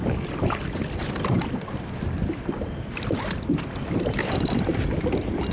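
Water lapping and splashing against a kayak's hull as it moves through a light chop, with wind buffeting the microphone and scattered small knocks.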